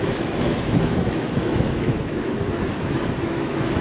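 Steady rumble of a moving bus, engine and road noise together, with a brief bump about a second in.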